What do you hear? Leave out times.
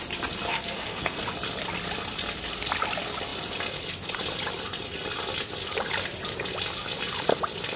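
Fish feeding at the surface of a pond: scattered small splashes and plops in the water.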